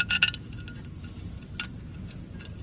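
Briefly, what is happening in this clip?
Chrome-plated metal air cleaner parts clinking and tapping against each other as they are handled, in several clusters of sharp clinks with a short ring, over a low steady background rumble.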